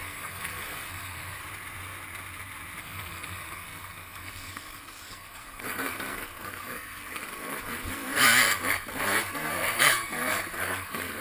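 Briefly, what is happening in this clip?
Dirt bike engine racing along a rough woods trail.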